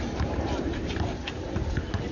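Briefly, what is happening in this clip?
A basketball bouncing on an asphalt court, with sneakers scuffing as players run, heard as irregular knocks over a background of players' voices.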